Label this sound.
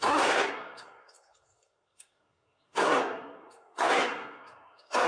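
pistol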